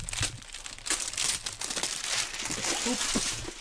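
Clear plastic wrapping on a small cardboard toy box crinkling and rustling in quick irregular crackles as it is pulled and torn off by hand.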